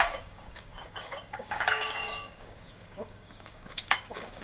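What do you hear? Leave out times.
Chickens clucking and cheeping in the yard.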